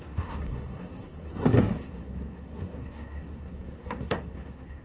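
Clunks and scrapes of a plastic cooling fan and the welding machine's metal back panel being handled and fitted into place. The loudest knock comes a little under two seconds in, with a couple of sharper clacks around four seconds in.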